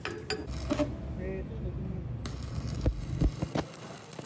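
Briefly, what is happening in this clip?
Stick arc welding inside the worn bearing bore of a drive shaft universal-joint yoke.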